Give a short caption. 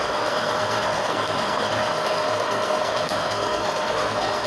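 Small electric fan running steadily with a faint whine, and about eight sharp taps scattered through.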